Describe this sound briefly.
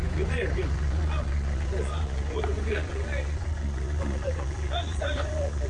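A car engine idling steadily, with the murmur of voices around it.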